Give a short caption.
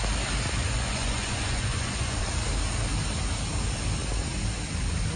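Thermal spring water, stained orange by iron, pouring steadily over a small weir into a stone channel: a loud, even rush of falling water.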